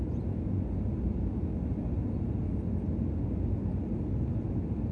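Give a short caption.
Steady cabin noise of an Airbus A320neo on descent, heard inside the cabin by a window seat: a low, even drone of the CFM LEAP-1A engines and airflow over the fuselage, with no change in pitch or level.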